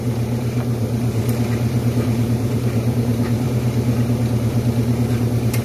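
Steady low mechanical hum of a motor or appliance running, with a slight fast pulse, and a couple of faint clicks.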